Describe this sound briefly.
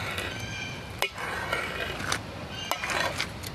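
Metal knife and fork clinking and scraping on an enamel plate while a steak is cut, in sharp, irregular clicks.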